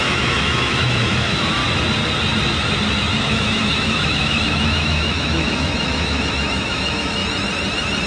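London Midland Class 350 Desiro electric multiple unit running slowly into the station on the far line. A whine from its traction motors sits over a steady rumble of wheels on rail, and the sound eases off gradually as the train slows.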